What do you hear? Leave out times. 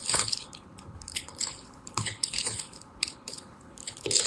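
A small knife blade cutting into a ball of dry, crumbly pressed soap shavings.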